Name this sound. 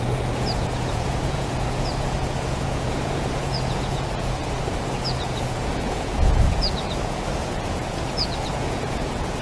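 bird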